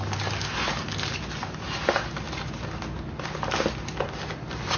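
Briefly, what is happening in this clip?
Clear plastic wrapping crinkling and rustling in irregular bursts as it is handled, with scattered sharp crackles.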